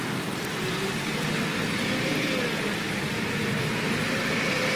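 Engines of off-road 4x4s driving along a forest track, the engine note rising and falling as the drivers work the throttle.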